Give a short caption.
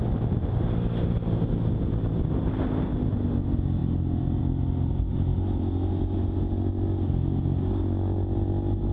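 Honda Monkey 125's single-cylinder four-stroke engine running while riding.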